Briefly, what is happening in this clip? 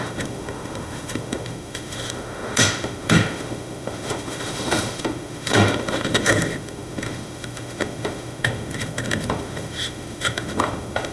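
3D-printed plastic LCD unit housing being eased back and forth onto a Prusa i3 MK3's frame: faint rubbing and handling noise.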